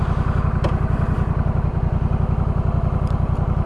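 Honda Rebel 1100's parallel-twin engine idling steadily through a short aftermarket Coffman's Shorty exhaust, a low, even pulse heard from the rider's seat.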